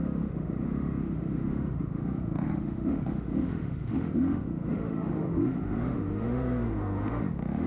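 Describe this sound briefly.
Dirt bike engine running steadily under way on a rough trail, heard from the bike itself, with rattling and knocks from the bike jolting over the ground.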